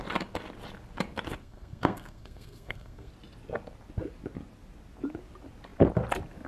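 Close-miked eating and handling sounds: chewing, a plastic drink bottle crinkling as it is handled and drunk from, and a string of short clicks and crackles, with a louder knock about five and a half seconds in.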